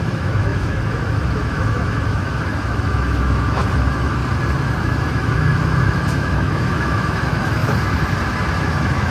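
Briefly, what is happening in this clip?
Steady road traffic: a continuous mix of vehicle engines and tyre noise from passing traffic.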